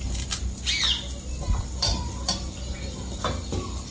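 A knife cutting through scallion stalks held in the hand, giving a few short, sharp clicks, the loudest about two seconds in.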